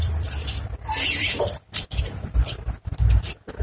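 Caliper rewind tool being turned by hand to screw the rear brake caliper piston back into its bore: irregular small metal scrapes and clicks.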